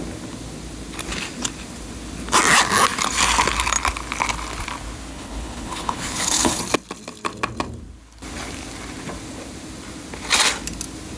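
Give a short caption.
Small pink plastic cases and packets being handled and torn open by hand over a tray of clear slime: scattered sharp clicks.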